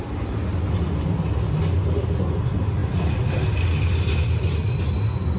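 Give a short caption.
A low-floor articulated streetcar runs past close by on street-running rails.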